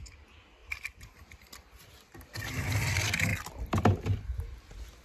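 Toy cars being handled: scattered light clicks and taps, a short scraping rustle about two and a half seconds in, and a sharper knock about a second later.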